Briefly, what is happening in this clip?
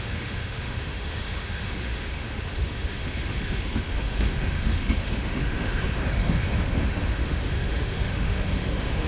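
Freight train cars rolling past close by.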